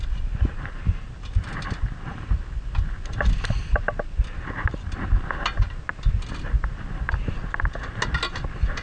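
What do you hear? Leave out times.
Crampon points clanking and scraping on the metal rungs of an aluminium ladder as a climber steps down it, with carabiners clinking. Irregular sharp clicks come over a steady low rumble.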